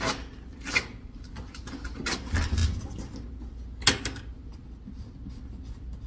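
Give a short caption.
A 5-gallon plastic bucket of engine oil being handled.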